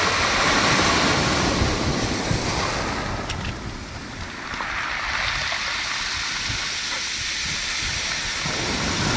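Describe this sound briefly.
Sea waves breaking and washing up over a pebble beach, the surf hiss swelling and fading in several slow surges.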